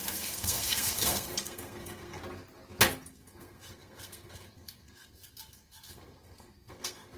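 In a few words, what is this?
kitchen tap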